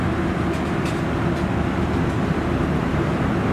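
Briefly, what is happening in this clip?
Steady in-flight cabin drone of a Boeing 737-800 airliner, a constant hum and rush from engines and airflow.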